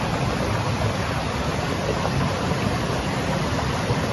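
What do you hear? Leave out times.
Rushing floodwater: a steady roar of fast-flowing muddy water surging down a town street. The sound changes abruptly several times where separate clips are spliced together.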